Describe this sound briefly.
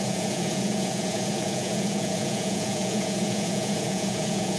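Kitchen range hood exhaust fan running steadily, a constant hum with a fixed pitch.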